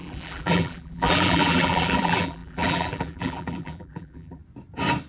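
Steel jack stand being set in place: a scrape of over a second as it slides across the concrete floor, about a second in, with scattered metal clinks and knocks around it.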